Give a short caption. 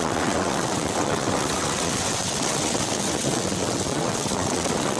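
Hailstones drumming densely and steadily on a car's body and windshield during a hailstorm.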